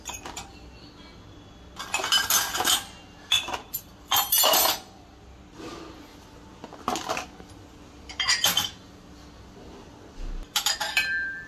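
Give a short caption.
Steel cutlery and ceramic mugs clinking against each other and the wire racks of a dishwasher as washed dishes are handled. The clatter comes in irregular clusters with short quiet gaps between them.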